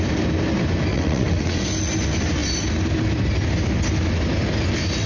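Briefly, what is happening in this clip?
Freight cars of a CSX mixed manifest train rolling steadily past at close range, a continuous noise of steel wheels on rail.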